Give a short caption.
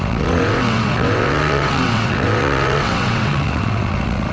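Modified Predator 212cc single-cylinder OHV engine, fitted with an upgraded camshaft, running just after a warm start. Its throttle is blipped by hand again and again, so the pitch rises and falls in quick revs, in two runs of revs with steady running between them.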